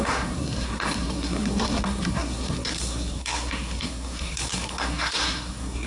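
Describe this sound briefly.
Irregular metal clicks and clacks of a newly fitted Kwikset doorknob and deadbolt being worked by hand, the latch and bolt moving in and out.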